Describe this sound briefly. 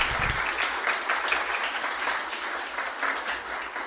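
Audience applauding.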